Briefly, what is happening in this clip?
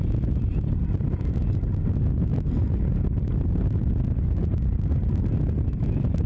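Game-fishing boat's engines running with a steady low rumble, mixed with wind and water noise on the microphone.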